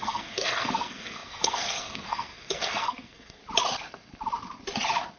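Metal spatula stirring and scraping soya chunks through thick masala in a kadai, one scrape about every second.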